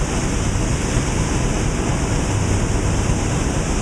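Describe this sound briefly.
Large flat-belt-driven processing machinery running with a steady, dense noise and a low hum underneath.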